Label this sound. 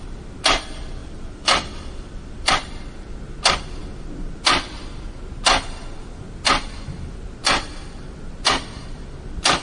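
clock ticking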